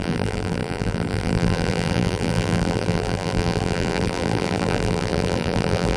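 Kobelco SK140 excavator's diesel engine running steadily.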